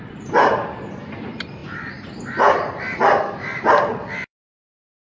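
A dog barking four short times in the background. The sound cuts off abruptly about four seconds in.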